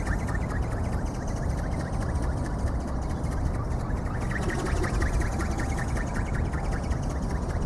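Wind rumbling on the microphone, with faint repeated chirping from birds above it.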